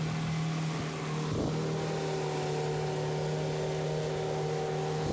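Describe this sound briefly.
Mariner 15 hp outboard motor running steadily under way, its pitch wavering slightly, over the constant rush of water from the wake.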